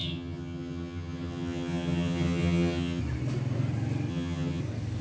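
Motor vehicle engine running, a low hum that swells about one and a half seconds in and eases off near the end, like a vehicle passing by.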